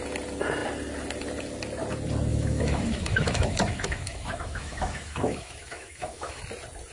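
Fishing reel clicking faintly and irregularly while a hooked fish is played, the clicks coming thickest about halfway through and thinning out near the end. A low rumble sits under the first half.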